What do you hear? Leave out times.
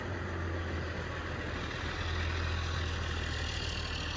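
Fire apparatus engines running and pulling out.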